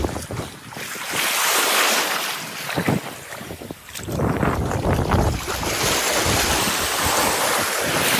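Wind buffeting the microphone in irregular gusts, over a rushing hiss that rises and falls.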